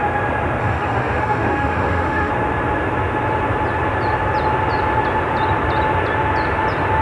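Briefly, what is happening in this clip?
The jet engines of an Airbus A380 are running on the ground with a steady two-note whine over a loud rushing roar as the airliner moves along the runway.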